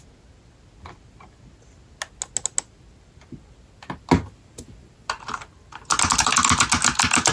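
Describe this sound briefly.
Typing on a Razer Huntsman Quartz keyboard's opto-mechanical switches.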